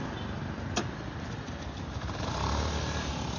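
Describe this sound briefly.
Steady hum of road traffic engines.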